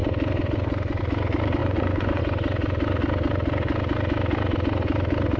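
Off-road vehicle engine running steadily at an even speed.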